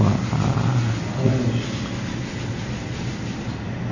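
A person's low, indistinct voice, a quiet murmur, in the first second and a half, then steady room noise.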